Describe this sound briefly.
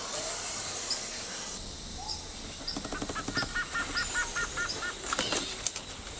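Tropical forest ambience: a steady hiss of background noise.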